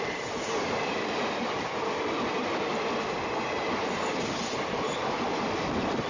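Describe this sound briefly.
Indian Railways passenger coaches passing close at speed.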